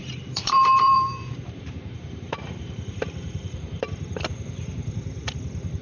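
Butcher's cleaver working goat meat on a wooden log block. About half a second in there is a sharp metallic clank that rings for under a second, and after it come about five separate chopping knocks spaced a second or so apart.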